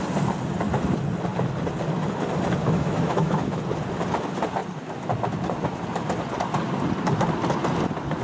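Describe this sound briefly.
A 7¼-inch-gauge miniature steam train running along its track, heard from its rearmost open carriage: the steady running noise of the carriages, with the wheels clicking over the rail joints.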